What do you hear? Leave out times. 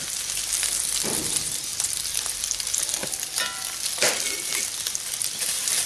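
French toast sticks frying in rice bran oil in a cast iron skillet: a steady sizzle with sharp clinks of a fork against the pan as the pieces are turned.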